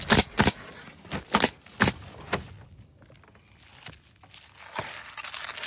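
Roofing work on a wooden roof: a quick, irregular run of about six sharp knocks in the first few seconds, then a rough scraping, rustling noise near the end.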